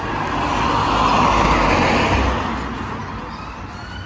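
A car passing close by: its tyre and engine noise swells to a peak about one and a half seconds in, then fades away.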